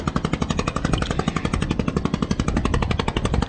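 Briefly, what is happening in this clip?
A small engine running with a rapid, steady pulse.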